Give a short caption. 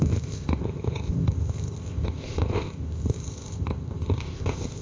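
Domestic cat purring steadily right at the microphone.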